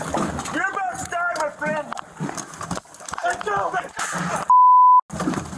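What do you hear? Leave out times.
Body-camera audio of a struggle at close range: raised voices talking over each other, with clothing rustle and knocks.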